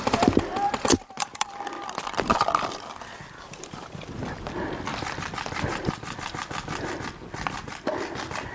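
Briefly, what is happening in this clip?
Paintball markers firing in a game.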